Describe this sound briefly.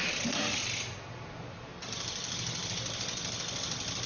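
Small electric motors of a tabletop model factory running as its robot arm moves.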